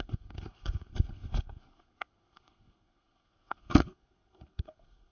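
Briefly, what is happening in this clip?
Handling noise from fingers rubbing and tapping on the action camera's housing.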